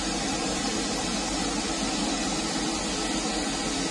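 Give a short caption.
Compressed-air gravity-feed spray gun hissing steadily as it sprays paint in passes over a panel.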